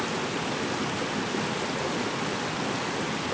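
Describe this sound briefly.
Steady rush of running stream water.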